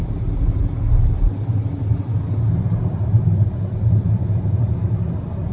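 Steady low rumble of road and engine noise inside the cabin of a Volvo XC90 B5 diesel mild-hybrid SUV cruising at about 50 km/h.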